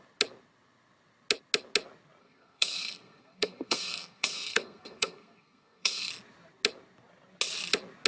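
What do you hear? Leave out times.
Irregularly spaced mouse clicks mixed with short, hissy snare hits from a dubstep drum kit sample, each hit sounding as a snare note is clicked into place.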